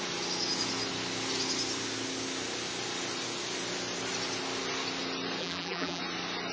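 Steady mechanical hum with a constant hiss over it, unchanging, with no strokes or breaks.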